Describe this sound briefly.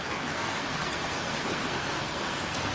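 Steady rain falling and pattering.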